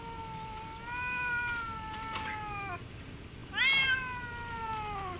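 A stray cat's long, drawn-out meow, held for about three seconds. About a second later comes a second long meow that starts high and slides down in pitch.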